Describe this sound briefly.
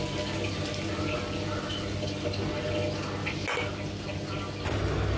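Chicken wings cooking in a frying pan with soy sauce, oyster sauce and cola, the liquid giving a steady wet hiss.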